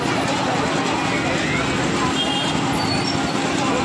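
Busy fairground din: many voices mixed over a steady low mechanical hum, holding at a constant loud level.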